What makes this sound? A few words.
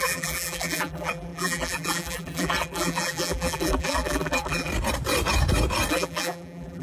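hoof rasp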